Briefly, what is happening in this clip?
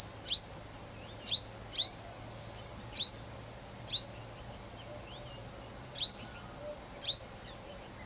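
Female purple-rumped sunbird calling: short, sharp, high chirps that sweep steeply down in pitch, repeated many times, singly or in quick twos and threes.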